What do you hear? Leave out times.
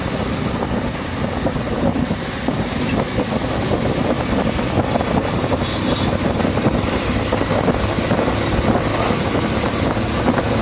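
Motorcycle engine running steadily as the bike is ridden along a road, heard from the rider's seat, with wind buffeting the microphone.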